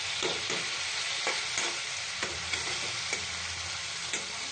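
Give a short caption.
Cauliflower and potato curry frying in a metal karahi, a steady sizzle.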